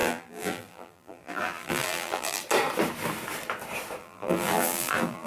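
Hands opening and unfolding a small cardboard toy box: an irregular run of sharp clicks, taps and scraping rustles of cardboard and plastic packaging.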